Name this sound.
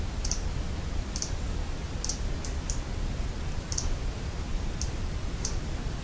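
computer mouse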